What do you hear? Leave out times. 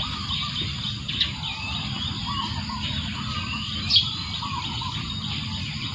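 Countryside birdsong.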